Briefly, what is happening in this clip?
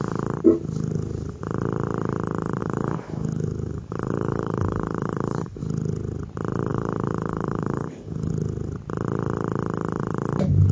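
Cat purring steadily.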